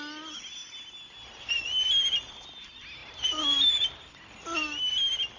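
Laysan albatross chicks calling: three short, squealing calls that dip slightly in pitch, with thin, high, wavering whistle-like cries between them.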